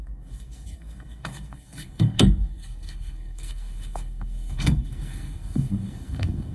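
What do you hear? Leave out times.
A handheld phone camera rubbing and knocking as it is carried through a shower-room door, with the door opening and shutting.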